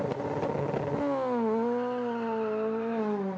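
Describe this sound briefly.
Rally car engines at full throttle on a gravel stage, the pitch climbing and dropping sharply with each gear change and lift-off.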